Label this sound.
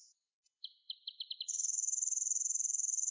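songbird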